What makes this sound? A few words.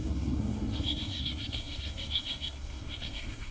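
bird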